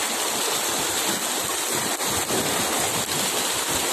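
Steady, dense splashing of crowded milkfish thrashing at the surface inside a harvest net, the water churning continuously.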